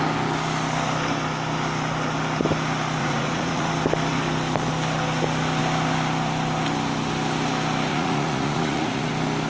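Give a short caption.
Motorboat engine of the tow boat droning steadily far below, heard from high above along with wind on the microphone.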